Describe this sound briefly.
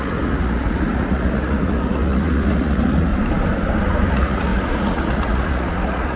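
Steady outdoor street noise with a low rumble of road traffic.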